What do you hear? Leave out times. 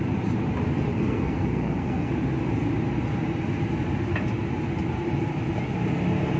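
Steady low background rumble.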